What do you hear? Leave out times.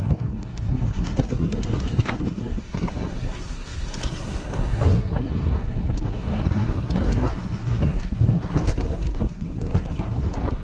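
Wind buffeting the handlebar-mounted action camera's microphone as a downhill mountain bike runs fast down a rocky dirt trail, with frequent knocks and rattles from the bike over the rough ground.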